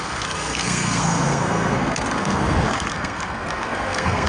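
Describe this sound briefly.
Outdoor street ambience.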